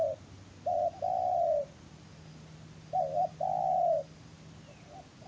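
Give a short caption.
Spotted dove (terkukur) cooing.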